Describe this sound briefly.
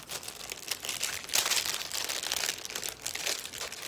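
Plastic bags crinkling and rustling while jewelry is handled, almost without pause for the first two-thirds.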